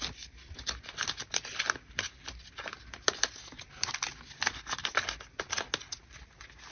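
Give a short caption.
Photocards in plastic sleeves and hard holders being handled and slid into the clear plastic pockets of a ring binder: irregular crinkling and rustling of plastic with light taps and clicks throughout.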